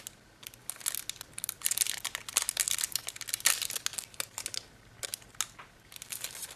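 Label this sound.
plastic wrapper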